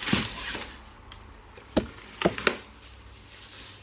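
A cardboard box and its packaging being handled on a table: a scraping rustle of cardboard, then, about two seconds in, three sharp knocks in quick succession as items are set down.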